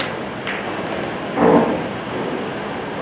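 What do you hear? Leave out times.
Pool balls being played: faint sharp clicks of the cue tip on the cue ball and of balls striking.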